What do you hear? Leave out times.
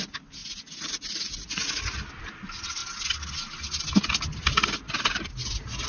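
Irregular rubbing and scraping on plywood, with a couple of sharp clicks.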